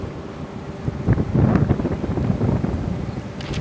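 Storm wind buffeting the microphone: a low, uneven noise that grows gustier after the first second, with a few small clicks near the end.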